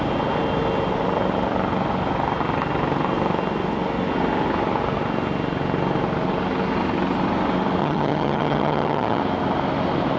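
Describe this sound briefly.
Eurocopter EC225 Super Puma twin-turbine helicopter approaching, its rotor and turbine sound growing slowly louder. It is heard over a steady machinery drone carrying a few faint steady tones.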